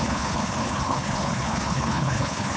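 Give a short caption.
Engine of a KANEKO hammer-knife crawler mower running steadily under load as it cuts through weeds, with a continuous rushing noise over the engine note.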